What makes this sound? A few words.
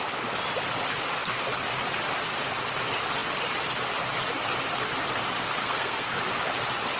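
nature ambience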